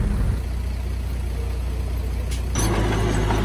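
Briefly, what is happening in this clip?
Heavy diesel engines of earthmoving machinery (bulldozer and dump trucks) running with a steady low drone that shifts in speed.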